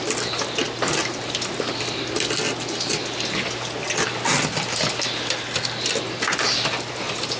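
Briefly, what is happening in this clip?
Fillet knife cutting the cheek meat out of a Pacific halibut: irregular wet squelching and clicking of the blade through skin and flesh, over a steady low hum.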